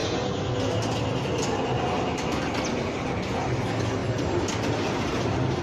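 Steady clattering din of a room full of pinball machines, with scattered sharp clicks and knocks from their mechanisms.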